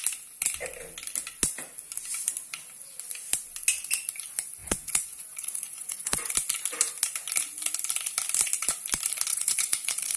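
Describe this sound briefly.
Mustard seeds crackling and popping in hot coconut oil over a steady sizzle, the stage of tempering when the oil is hot enough for the seeds to splutter.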